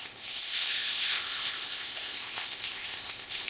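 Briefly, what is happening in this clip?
Plastic bag crinkling, with scattered clicks and clinks, as raw meat is handled.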